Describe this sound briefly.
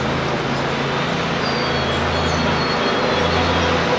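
Steady background roar with a low hum that swells and fades, of the traffic kind.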